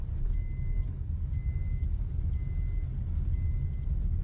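Inside a moving car on a rain-wet road: steady low rumble of the engine and tyres, with a short high beep repeating about once a second.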